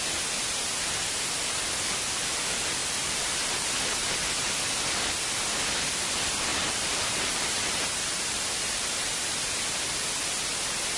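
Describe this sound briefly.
Loud, steady static hiss like white noise, with no other sound standing out.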